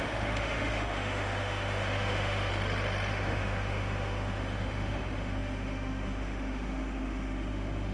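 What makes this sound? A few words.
skid steer engine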